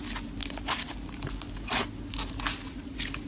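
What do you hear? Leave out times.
Hands pressing, spreading and folding thick clay slime on a hard surface.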